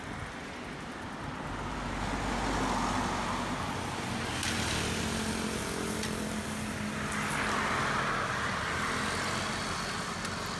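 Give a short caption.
Road traffic: small motor scooters and motorcycles pass with their engines running, over a steady road rumble.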